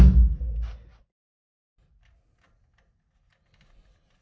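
Hammer blows driving the shock absorber's steel lower mounting bolt through its eye on the lower control arm: one hard strike just after the start, then a few lighter taps fading out by about a second in, followed by a few faint ticks.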